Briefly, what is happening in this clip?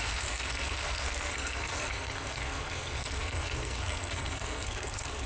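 Coconut milk pouring in a steady stream into a hot frying pan, over the light crackle of the frying spiced jengkol.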